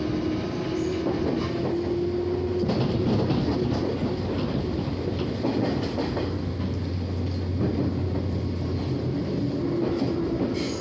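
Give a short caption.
JR 211 series electric train running at speed.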